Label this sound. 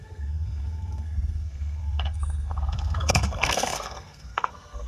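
vegetables pouring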